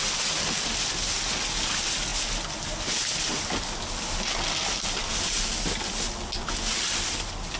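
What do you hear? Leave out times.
Plastic trash bags crinkling and rustling as they are pulled open and rummaged through with a reacher-grabber tool, with many small crackles and clicks.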